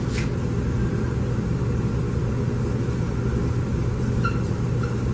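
Steady low room hum, with a few faint short squeaks of a dry-erase marker writing on a whiteboard about four and a half seconds in.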